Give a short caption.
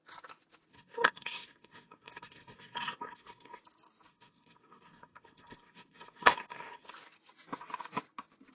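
Sped-up sound of screws being driven by hand into a pinball playfield's plexiglass window: rapid clicks, clinks and taps of screws and a screwdriver, with high wavering squeaks from the fast-forwarded audio.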